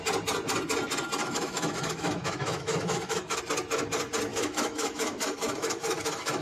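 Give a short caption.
Metal lathe turning the rim of a sheet-metal electric stove frame.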